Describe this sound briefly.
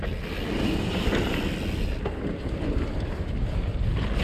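Wind buffeting a GoPro's microphone while a mountain bike descends a dirt singletrack at speed, with the tyres rumbling over the ground and the bike knocking and rattling over roots and bumps.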